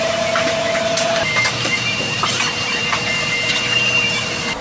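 Hair-styling tools working on hair: a steady mechanical whir with a few held whining tones, and scattered light clicks and taps throughout.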